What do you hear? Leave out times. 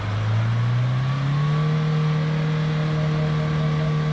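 Mahindra Thar engine revving as the driver tries to reverse it out of deep mud.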